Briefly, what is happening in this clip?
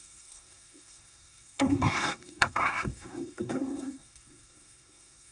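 Metal slotted spatula scraping and stirring food in sizzling oil in a nonstick frying pan, in four short spells of strokes with a faint sizzle between.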